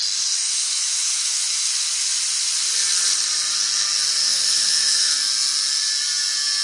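Angle grinder with a thin cut-off disc starting up suddenly and cutting a notch into a steel shaft: a loud, steady high-pitched whine over a grinding hiss. Near the end it is switched off and winds down.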